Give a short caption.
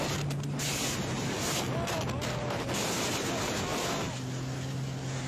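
Jet ski engine running steadily at speed, with rushing water and wind on the microphone.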